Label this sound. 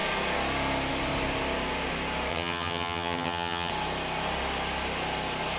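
background noise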